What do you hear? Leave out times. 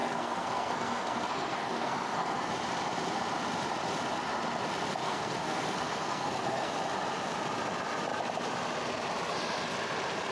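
Steady road noise inside a moving car's cabin on a freeway: tyres on the pavement and the hum of wind and traffic, even and unbroken.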